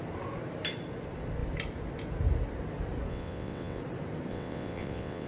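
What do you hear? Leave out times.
A steady hiss in the background.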